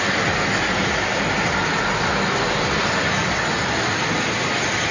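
Passenger train coaches alongside the platform, a steady rumble with no distinct wheel clacks.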